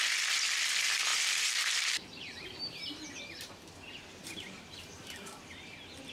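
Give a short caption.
Hot oil sizzling steadily as battered, meat-stuffed Dungan chili peppers fry in a pan.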